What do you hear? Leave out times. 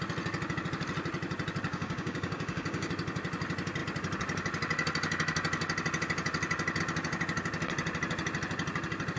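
Small outrigger boat's engine running steadily at trolling speed, an even chugging rhythm.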